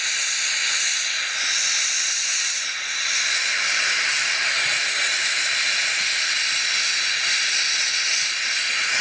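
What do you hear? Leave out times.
Oxy-MAPP gas torch flame hissing steadily while it melts scrap sterling silver in a crucible.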